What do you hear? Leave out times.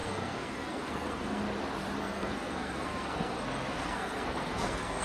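Steady road-traffic noise from cars on a terminal drop-off road, idling and passing.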